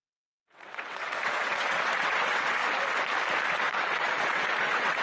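Audience applauding: a crowd's clapping fades in from silence about a second in and holds steady.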